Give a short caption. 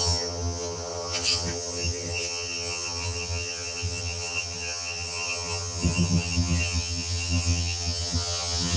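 Insects trilling steadily at a high pitch.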